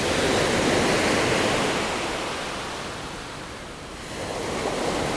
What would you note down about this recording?
Sound waves, Please turn up the volume, Binaural recordings, Zoom H4n+ Soundman OKM II + Rode NT4